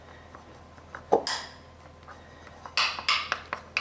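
A metal spoon clinking and scraping against a bowl while working candy dough: a single clink about a second in, then a quick run of taps and scrapes near the end.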